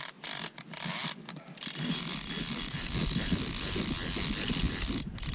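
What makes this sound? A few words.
fishing reel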